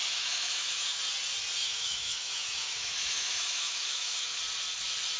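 Table saw blade cutting a notch into 10 mm aluminium plate as the plate is rocked back and forth over the blade: a steady, continuous cutting noise.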